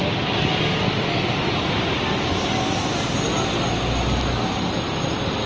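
Steady rush of heavy rain and traffic on a wet road.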